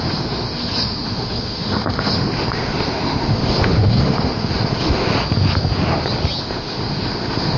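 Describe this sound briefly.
Insects chirping steadily at a high pitch, with scattered rustles and light clicks from someone shifting about in leafy undergrowth.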